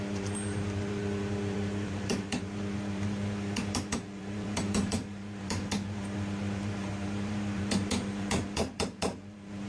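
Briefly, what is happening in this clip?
Hammer tapping a punch set against a chainsaw's clutch.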